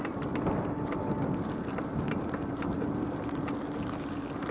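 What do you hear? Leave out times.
Wind rushing over the microphone of a camera riding on a mountain bike, loud and steady, with scattered clicks and knocks from the bike rattling over the ground.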